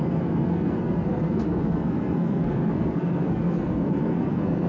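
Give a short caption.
Cabin noise of a Boeing 737 airliner in cruise flight, heard from inside the cabin: a steady rush of air and engine noise with a constant low hum underneath.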